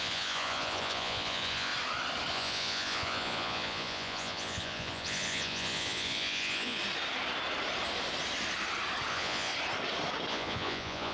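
Several radio-controlled model race trucks running on an asphalt track, their motors making a continuous high buzzing whine that swells and fades as the cars pass and change speed.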